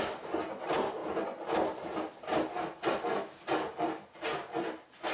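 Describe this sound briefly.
A No. 6 bench plane taking rapid, repeated strokes diagonally across a thick rough-sawn slab, the iron shaving and scraping the wood as the cupped centre and high corner are flattened.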